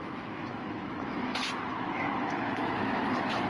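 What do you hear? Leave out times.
Road traffic.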